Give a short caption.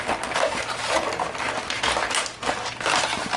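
Cardboard box and clear plastic packaging of a portable hard drive being opened by hand.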